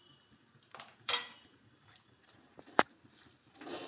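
A spoon stirring chopped bottle gourd and onion in water in an aluminium kadhai: a few short scrapes against the pan, and one sharp clink about three seconds in.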